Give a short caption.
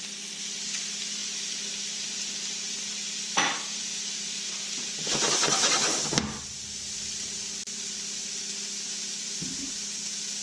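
Shrimp and lump crab meat sizzling in a sauté pan with diced peppers and onions, over a steady low hum.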